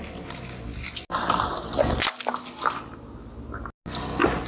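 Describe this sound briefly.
A car tyre rolling over and crushing small brittle objects: clusters of sharp cracks, snaps and crunches, in short takes that cut off abruptly one after another.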